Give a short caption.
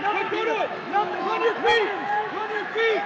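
Many overlapping voices of spectators and coaches in a large tournament hall, with a few sharp thuds.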